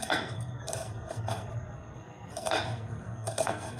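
Kitchen knife slicing green and red chillies on a wooden chopping board: a series of irregular, sharp knife taps against the board, about eight in all.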